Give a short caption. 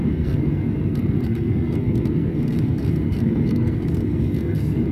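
Cabin noise inside a Boeing 737-800 taxiing, heard from a seat over the wing: the steady low rumble of its CFM56-7B turbofan engines at taxi power, with a faint steady high tone above it.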